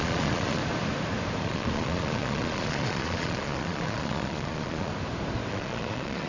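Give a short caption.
Surf washing against a harbour breakwater, a steady rush that swells and eases, with wind buffeting the microphone.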